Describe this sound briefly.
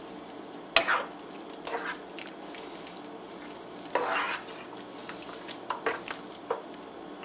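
A spoon stirring chunks of squirrel meat through thick gravy in a skillet, with wet scraping swishes and scattered knocks of the spoon on the pan.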